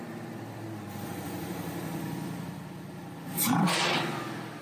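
2017 Mustang GT's 5.0 Coyote V8 running at idle on its freshly flashed Power Pack 2 tune. About three and a half seconds in, a quick throttle blip swells and falls back. It is heard close to the open cone air filter, with intake rush on the rev.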